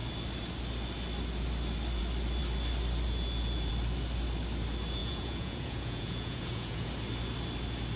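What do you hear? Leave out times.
Straw erosion-control blanket machine running, a loud steady industrial whir with a deep low hum from its drives and air ducting.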